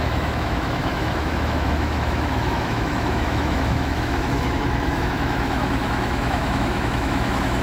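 Diesel engine of a truck-mounted well-drilling rig running steadily with a low, even hum while it powers the slow raising of the rig's mast.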